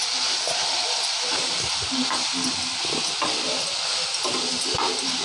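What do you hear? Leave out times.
Quail pieces sautéing in oily masala in a nonstick kadai, sizzling steadily, while a steel slotted spatula stirs them and scrapes and taps against the pan now and then.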